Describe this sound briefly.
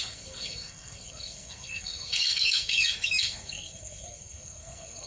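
Indian ringneck parrots giving courtship chatter.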